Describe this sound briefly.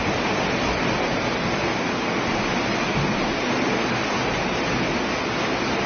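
Floodwater gushing into a house: a steady, unbroken rush of water.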